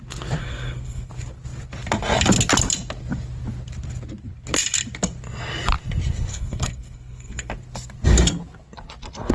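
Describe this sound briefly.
Irregular metallic clicks and clinks of hand tools on a snowmobile's power valve cable adjuster, as a wrench works the adjuster and its jam nut.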